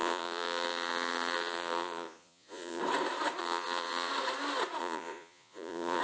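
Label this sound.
blender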